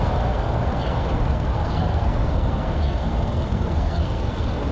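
Steady low rumble of wind and road noise from a moving e-bike, with faint short high chirps about once a second.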